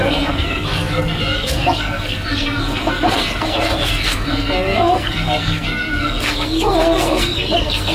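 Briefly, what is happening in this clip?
Chickens clucking at intervals, over a steady run of many short high chirps.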